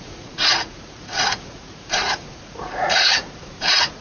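Hand file rasping in short, even strokes, about six in four seconds, across the cut edges of sheet-metal soft jaws on a four-jaw lathe chuck, deburring the sharp edges left by the shears.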